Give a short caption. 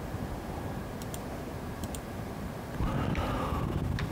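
Computer mouse clicks over faint room noise.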